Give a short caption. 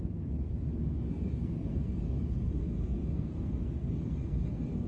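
Steady low roar of an Airbus A320's engines and airflow in flight, heard inside the passenger cabin.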